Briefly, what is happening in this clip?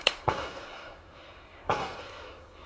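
Shots from a .22 LR bolt-action rifle (Vudoo V-22).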